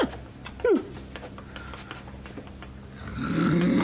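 A Muppet character's voice makes two short vocal sounds that fall in pitch, then goes quiet. Near the end a low vocal sound starts and grows louder.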